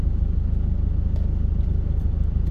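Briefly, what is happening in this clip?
Steady low rumble of a truck's engine idling, heard inside the cab.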